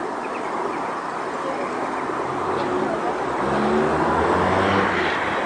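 Steady city traffic noise. About three and a half seconds in, a motor vehicle's engine hum comes in low and grows louder.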